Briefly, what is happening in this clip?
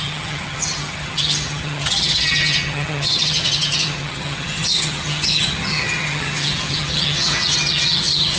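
Small birds chirping and calling, a mix of quick high chirps and short whistled notes.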